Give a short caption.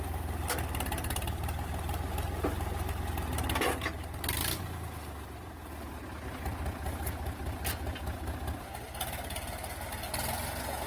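Old diesel farm tractor engine running with a steady low chug.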